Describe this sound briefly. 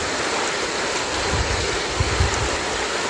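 Steady rush of a small river's water running high after rain.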